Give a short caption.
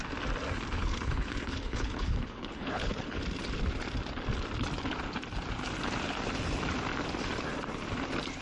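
Mountain bike riding fast down a rough dirt and gravel trail, heard from a camera mounted on the rider: tyres crunching over gravel and dry leaves, the bike clattering over bumps, and wind buffeting the microphone in low rumbling gusts.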